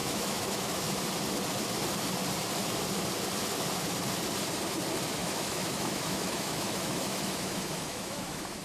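Fast mountain river rushing over rocks: a steady, even roar of white water that fades out near the end.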